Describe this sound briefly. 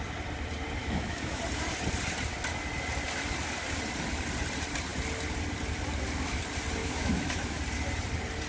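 Concrete pump's engine running steadily, with a low rumble and a steady hum, as concrete is fed through the delivery hose into column formwork.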